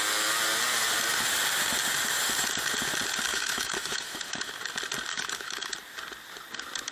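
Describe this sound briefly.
Honda CR250's 250 cc two-stroke single-cylinder engine running and revving, its pitch rising and falling.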